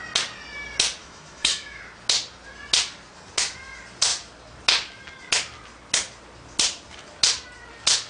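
Open hand slapping bare skin on the inside of a man's arm at the elbow, about fourteen sharp slaps in a steady rhythm, roughly one and a half a second: paida slapping therapy.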